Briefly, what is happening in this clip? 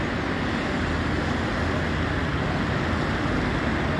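Road traffic on a busy multi-lane avenue: a steady wash of passing cars, buses and motorbikes, heard from above.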